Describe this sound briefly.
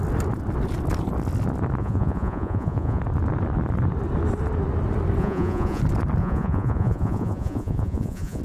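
Vehicle riding along a road, engine and road noise with wind buffeting the microphone.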